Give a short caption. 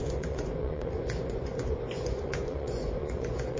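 Irregular run of light clicks and taps, like typing on a keyboard, over a steady hum.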